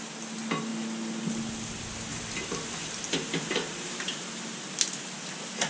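Light metallic clicks and taps from hands working parts of a car's rear brake assembly: a quick cluster of clicks around the middle and a couple of single ticks near the end, over a steady low hum.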